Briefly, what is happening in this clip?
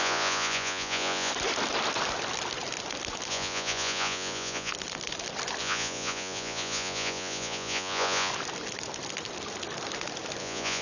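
Wood campfire crackling and popping steadily.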